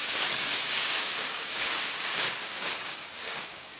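Large clear plastic bag crinkling and rustling as it is pulled up and off a wheelchair. It is loudest for the first three seconds and tails off near the end.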